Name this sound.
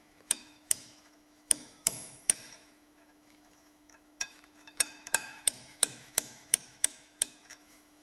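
hammer and punch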